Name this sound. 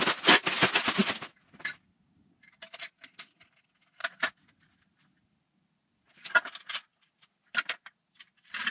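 cardboard box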